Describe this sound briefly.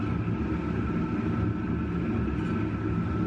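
Steady, loud mechanical drone of commercial kitchen equipment, with a few steady tones running through it.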